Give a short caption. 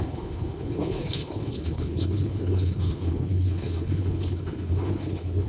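Knife paring the skin off a yellow yam: a quiet run of short scratchy strokes, over a faint low hum.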